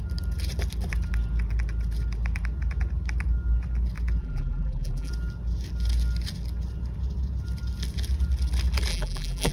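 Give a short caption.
Hamster busy in its wood-shaving and paper bedding: rapid, irregular small clicks, crackles and rustles over a steady low hum.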